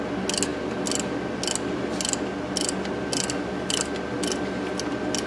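Hand ratchet clicking in a steady rhythm, about two strokes a second, as it runs the bolt down into the crankshaft pulley (harmonic balancer) of a Ford 4.0-litre V6. The bolt is turning freely, not yet tight.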